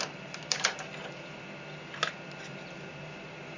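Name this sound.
milling machine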